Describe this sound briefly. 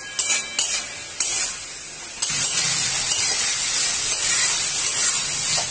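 Spatula stirring and scraping an onion-tomato masala around a metal kadai, over frying sizzle.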